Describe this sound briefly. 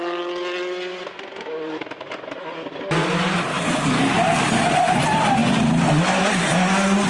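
Hyundai i20 R5 rally car's turbocharged four-cylinder engine at full stage pace.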